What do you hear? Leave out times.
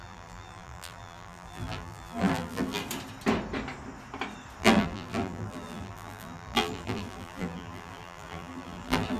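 Scattered metallic clunks and knocks from handling the raised hood of a 1953 Dodge pickup.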